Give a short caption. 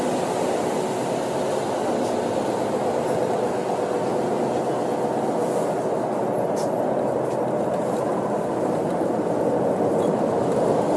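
Train running at speed, heard from inside the carriage.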